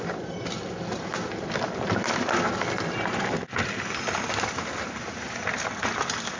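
Mountain bike rolling down a rough dirt trail: steady tyre and riding noise broken by sharp clacks and rattles as the bike goes over rocks and roots. It fades toward the end.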